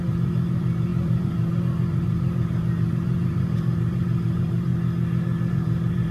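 Steady low mechanical hum of a machine running nearby, several low tones held level without change.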